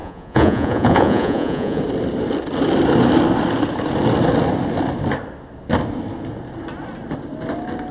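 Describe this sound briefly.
Skateboard slapping onto a long stucco ledge with a sharp crack.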